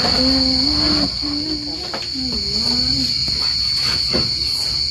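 Crickets chirping in a steady high-pitched trill. Over it, for the first three seconds or so, a person's voice chants in long held notes that step up and down in pitch.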